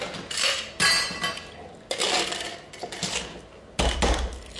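Ice cubes clattering and clinking into a glass-and-metal Boston cocktail shaker in three loud scoops, a second or so apart. About four seconds in comes a heavier thump as the metal shaker tin is knocked onto the glass to seal it.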